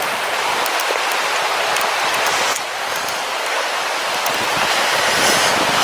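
Steady rush of a shallow, rocky river pouring over boulders, with a brief louder burst of hiss near the end.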